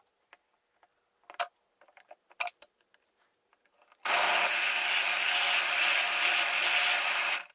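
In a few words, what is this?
drill press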